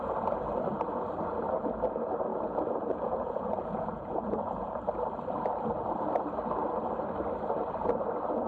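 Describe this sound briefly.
Steady rush and splash of water along the hull of a Sigma 8 metre sailing yacht driving through choppy water under sail.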